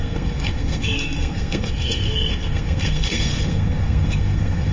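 A kitchen knife slicing an apple into thin rounds over a steel plate, with a few sharp clicks, the loudest about three seconds in, over a steady low rumble.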